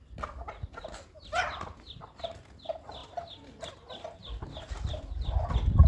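Domestic chickens clucking, a run of short repeated calls about two to three a second. A low rumble swells near the end and is the loudest sound.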